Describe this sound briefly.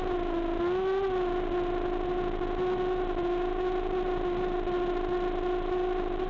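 FPV plane's electric motor and 7-inch propeller running at a steady pitch.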